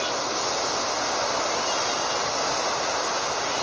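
Steady outdoor rushing ambience, the even hiss of open air such as wind or distant surf, with faint high-pitched chirping just at the start and again near the end.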